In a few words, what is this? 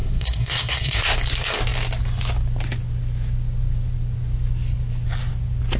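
card pack wrapper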